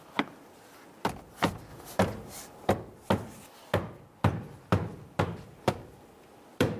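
A plastic door-sill trim panel being knocked into place by hand, about a dozen sharp knocks, roughly two a second, as its clips snap into the sill.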